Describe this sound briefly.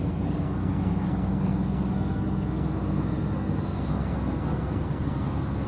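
City bus interior: the bus's engine drones steadily with road and tyre noise while the bus drives at speed.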